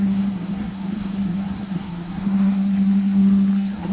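A low, steady hum that grows somewhat louder about two and a half seconds in.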